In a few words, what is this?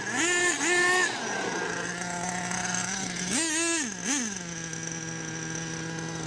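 RC car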